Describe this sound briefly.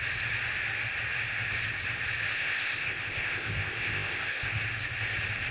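Kawasaki ZZR1400's inline-four engine pulling at a steady cruise, mixed with constant wind and road rush. The note holds even throughout, with no gear changes or revving.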